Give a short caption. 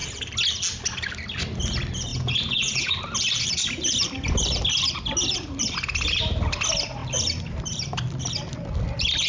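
A flock of budgerigars chattering and singing without a break, many high chirps overlapping.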